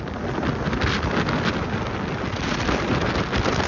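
Strong storm wind blowing across the microphone: a loud, steady rush of noise.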